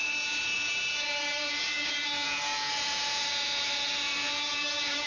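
Oscillating multi-tool with a metal-cutting blade running flat out at its single speed, cutting through the rivets that join two metal panels. It makes a loud, steady whine with several tones, and a lower note comes in about a second in as the blade bites.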